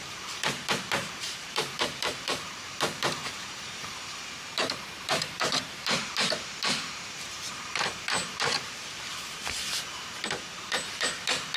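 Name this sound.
machete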